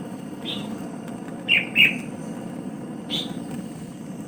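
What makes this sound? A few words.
gas torch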